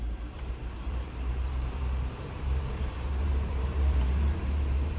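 A steady low rumble, like a running engine or motor, under a faint wash of background noise.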